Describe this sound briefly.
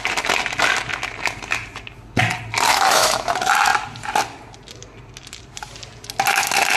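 Hands handling candy packets and plastic toy containers: irregular bursts of crinkling and rustling with scattered clicks and taps, separated by quieter pauses.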